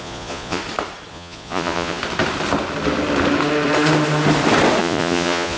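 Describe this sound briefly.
Dead tree falling: a dense rush of cracking, snapping wood and swishing leaves as it crashes down through the surrounding branches.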